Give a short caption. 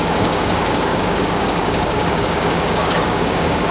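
Diesel locomotive X20's engine running with a steady drone as it shunts slowly up to the carriages.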